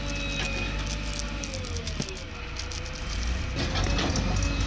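JCB 3DX backhoe loader's diesel engine running under load as the backhoe bucket digs into soil. A tone in the sound sags in pitch about two seconds in, and there are several sharp knocks near the end.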